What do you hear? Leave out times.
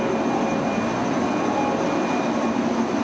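A 415 series electric train standing at a platform.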